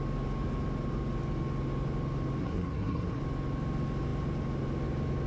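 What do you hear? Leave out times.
Helicopter running in flight: a steady, loud engine and rotor drone with a constant high whine.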